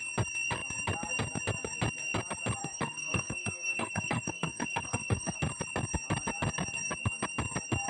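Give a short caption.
Small puja hand bell rung rapidly and continuously during an aarti, its clanging strikes running together into a steady high ringing.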